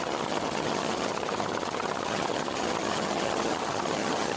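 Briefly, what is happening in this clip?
Steady engine drone of the aircraft carrying the camera: a constant hum with a few held tones over a rushing hiss of air noise.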